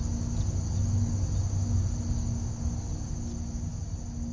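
A steady high insect trill, like crickets, over a low rumble and a faint low steady hum, all slowly fading out toward the end.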